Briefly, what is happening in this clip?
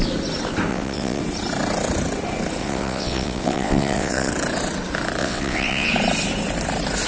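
Tabby cat purring steadily while being stroked, close to the microphone, with a few soft knocks of handling.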